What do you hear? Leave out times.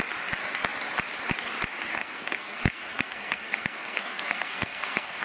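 A crowd applauding.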